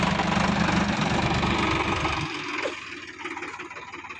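Sonalika DI-50 RX tractor's diesel engine running as it pulls a loaded trolley, its low sound dropping away sharply about two and a half seconds in. A sharp click near the end.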